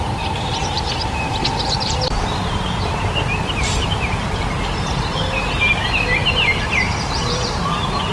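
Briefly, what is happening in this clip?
Several wild birds chirping and calling on and off over a low rumbling background.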